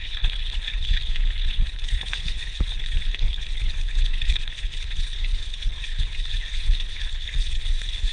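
GT Outpost Trail mountain bike's tyres rolling fast over a leaf-covered gravel track: a steady crackling rustle with many small clicks over a low rumble, picked up by a chest-mounted GoPro.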